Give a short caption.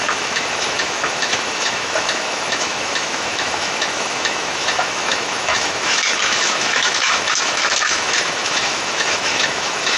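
Scattered faint clicks and taps of small plastic parts being handled: an LED light pack and its wires being fitted to a toy RC car's plastic chassis.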